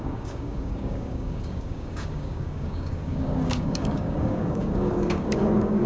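Steady low rumble of road traffic and vehicles, with clicks from a glass shop door being pushed open about three and a half seconds in. After that the louder indoor sound of the store comes through.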